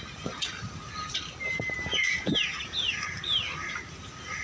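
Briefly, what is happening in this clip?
Small birds chirping and twittering in quick, short notes, some falling in pitch, with scattered clicks.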